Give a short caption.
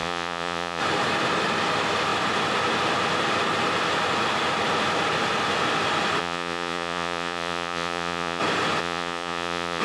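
Ambulance engine idling steadily, heard close up, with an even noisy hum.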